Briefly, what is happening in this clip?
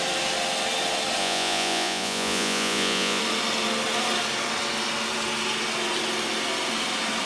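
iRobot Roomba e5 robot vacuum running across a hardwood floor: a steady whir and hiss from its suction fan and brush motors, with a few faint ticks.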